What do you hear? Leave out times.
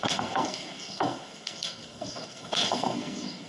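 Azalea root ball being pulled and teased apart by hand: irregular crackling and sharp snaps of tangled roots and soil giving way.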